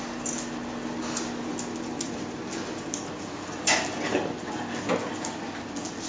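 Dogs moving about on a concrete floor: scattered light clicks and scuffles of their nails and paws, with a louder scuffle about halfway through. A steady low hum runs underneath.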